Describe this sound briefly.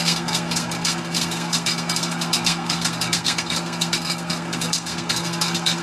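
Microwave oven running with a steady electrical hum while a 6JS6 vacuum tube inside it arcs with a dense, rapid crackling.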